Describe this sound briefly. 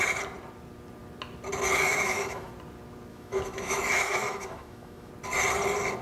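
Inside thread chaser cutting a screw thread into spinning dogwood on a wood lathe running very slowly.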